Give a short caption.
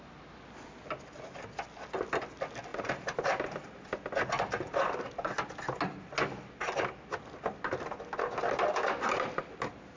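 Scattered clicks and metallic clinks of a ratchet and socket undoing the battery hold-down nuts, and of the steel bracket and J-hook rods being lifted out.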